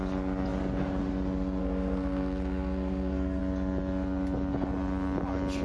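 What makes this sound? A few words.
ship horn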